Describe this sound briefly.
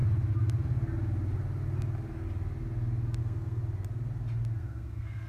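A steady low rumble, swelling and easing in level, with a few faint clicks.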